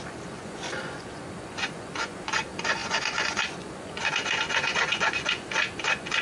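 A thin wooden stick scraped and rubbed against the side of a model box car, giving runs of quick rattling clicks: a shorter spell about two seconds in and a louder, longer one from about four seconds in.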